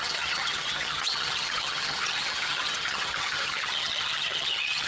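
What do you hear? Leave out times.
Shallow, clear stream trickling and babbling steadily over pebbles and stones, with short bird chirps now and then.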